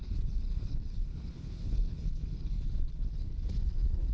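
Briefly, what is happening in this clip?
Ultralight trike in flight, heard from a wing-mounted camera: the engine drones under heavy wind rumble on the microphone.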